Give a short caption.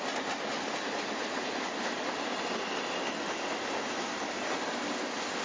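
Freight cars of a long mixed freight train rolling past at close range: the steady noise of steel wheels running on the rails.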